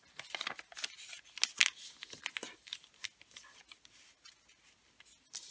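Thin wrapping paper rustling and crinkling as it is opened out and folded, with a quick string of crackles in the first half, quieter for a couple of seconds, then rustling again near the end.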